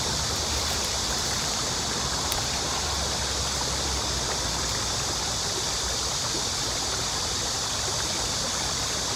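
Steady outdoor riverside ambience: an even, unbroken hiss with a faint low rumble and no distinct events.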